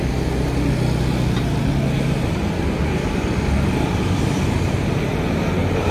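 A motor vehicle's engine running steadily with a low hum.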